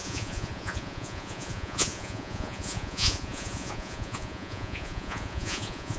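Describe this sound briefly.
Eating of braised pork knuckle.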